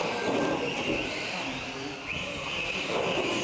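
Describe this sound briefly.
Electric radio-controlled mini racing cars running on a carpet track: a high motor whine that rises and falls in pitch as the cars speed up and slow down through the corners.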